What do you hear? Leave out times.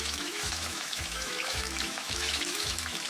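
Chicken skin frying in its own rendered fat in a wok: a steady sizzle with scattered sharp pops as fat and water cook out of the skin.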